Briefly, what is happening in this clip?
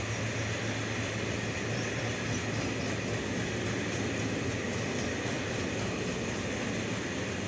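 BB 75000-class diesel-electric locomotive approaching and passing with a train of cereal hopper wagons.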